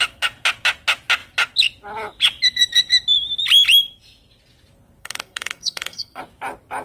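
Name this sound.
myna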